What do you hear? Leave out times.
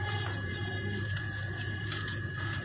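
Wooden spatula faintly scraping and pressing a moist, crumbly besan-and-sugar-syrup mixture in a non-stick pan, with scattered soft ticks. Underneath runs a steady low hum and a thin high whine.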